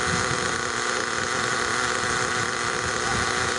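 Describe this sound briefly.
Small nitro glow engine of a radio-controlled model car running steadily.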